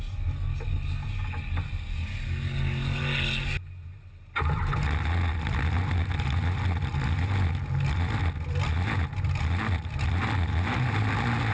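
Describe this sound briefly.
Flat-bottom V-drive race boat's engine running at low speed.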